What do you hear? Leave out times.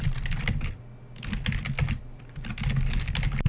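Typing on a computer keyboard in three quick bursts of key clicks.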